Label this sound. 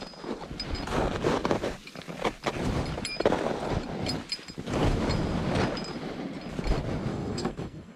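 footsteps in snow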